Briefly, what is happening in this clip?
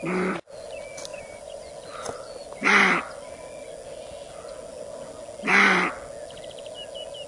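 Roe deer buck barking.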